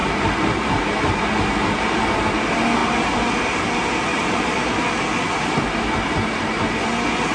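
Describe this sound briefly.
Countertop blender running steadily on low speed, puréeing basil and oil into pesto.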